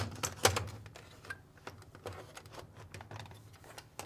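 Plastic clicking and knocking as a Fisher & Paykel washer's motor control module, in its plastic housing, is worked into the plastic console and its back tabs are set into their openings. A few sharp knocks come in the first second, then lighter scattered taps.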